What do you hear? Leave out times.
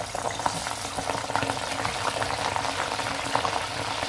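Cauliflower florets deep-frying in hot oil in a kadhai: a steady, dense sizzle and crackle.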